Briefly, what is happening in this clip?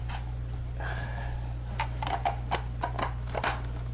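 A hand tapping and clicking on a clear plastic hamster enclosure.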